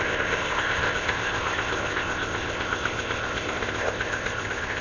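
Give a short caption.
Band sawmill's engine running steadily without cutting.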